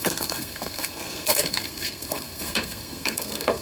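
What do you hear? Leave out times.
Scattered light clicks and taps of small plastic toys being handled, about seven in all.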